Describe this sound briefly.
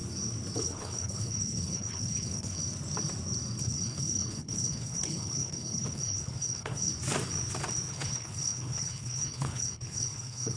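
A crowded colony of two-spotted crickets (Gryllus bimaculatus) chirping together: a steady, high, rapidly pulsing trill made by the males rubbing their wings. A few sharp clicks cut in.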